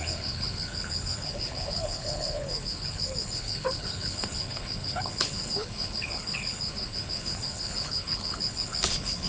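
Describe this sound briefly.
Crickets chirring: a steady, high-pitched trill of rapid pulses, with a few faint clicks.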